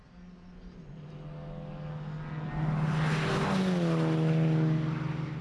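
Race car approaching at speed, its engine growing steadily louder, then its note dropping in pitch as it passes by about three and a half seconds in.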